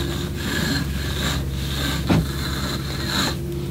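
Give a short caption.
Soft, faint rustling of wool fibre being drawn off the steel tines of a wool comb by hand, with a couple of faint light clicks, over a steady low room hum.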